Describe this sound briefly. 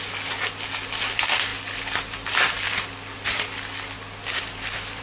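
Pink plastic bubble wrap crinkling and crackling as it is handled and unwrapped by hand.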